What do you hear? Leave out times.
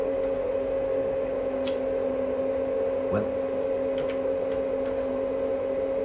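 A steady electrical hum from the CNC router's controller setup, holding one pitch.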